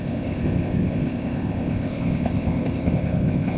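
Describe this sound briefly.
Empty coal hopper cars of a freight train rolling past at a grade crossing, a steady rumble of steel wheels on the rails.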